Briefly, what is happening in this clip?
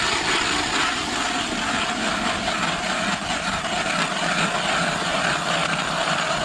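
Powered ice auger boring a hole through lake ice.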